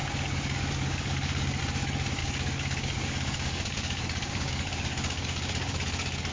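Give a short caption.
Band sawmill running steadily, its motor humming under the hiss of the band blade cutting through a log.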